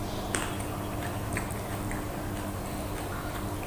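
A person chewing food close to the microphone, with scattered small clicks, over a steady low hum.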